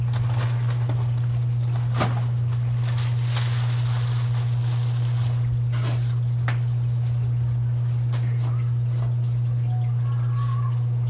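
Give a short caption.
A steady low hum throughout, with a few knocks and scrapes from work at a charcoal kettle grill.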